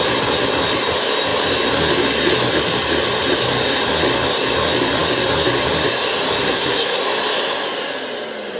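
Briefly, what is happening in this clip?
Kenwood electric hand mixer running steadily, its beaters whisking cake batter in a stainless steel bowl.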